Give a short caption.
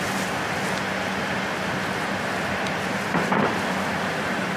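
Aerial firework shells bursting.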